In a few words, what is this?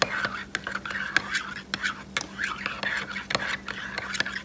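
coffee pouring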